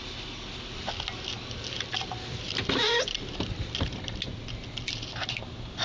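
Handling noise from a handheld camera moved through a vehicle cabin: scattered clicks and rustles, with a louder scrape about three seconds in, over a steady low hum.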